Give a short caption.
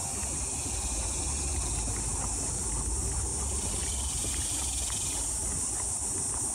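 Insects calling in a steady high-pitched drone.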